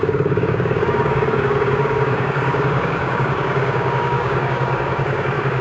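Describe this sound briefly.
A motorcycle engine idling steadily.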